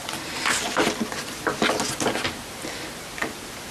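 Glossy rulebook pages being turned by hand: a run of quick paper rustles and swishes with one sharp snap about a second in, then one more short rustle near the end.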